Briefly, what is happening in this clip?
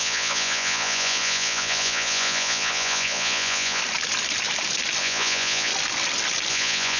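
Irrigation water in a rice-field ditch, flowing with a steady rush and trickle.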